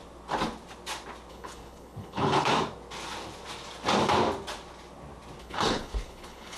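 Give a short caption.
Kitchen cupboard doors and drawers opening and shutting, about five separate knocks and scrapes, as flour is fetched from a cabinet.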